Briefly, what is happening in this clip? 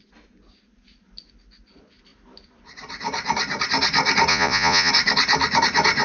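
A few faint clicks.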